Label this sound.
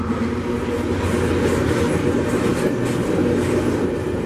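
freight train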